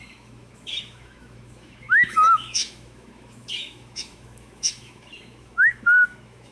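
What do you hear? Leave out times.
Cockatiels calling.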